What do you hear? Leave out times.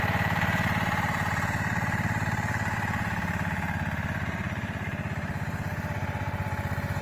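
Small Tuff Built garden tractor's engine running steadily as it is driven around.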